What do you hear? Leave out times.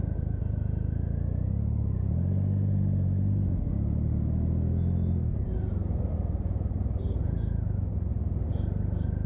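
Motorcycle engine running at low speed in slow traffic.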